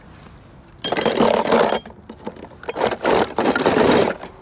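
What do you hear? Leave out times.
Die-cast toy cars rattling and scraping in a plastic tub, in two loud bursts.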